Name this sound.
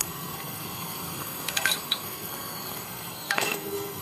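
hammer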